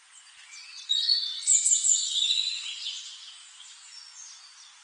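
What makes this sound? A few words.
bird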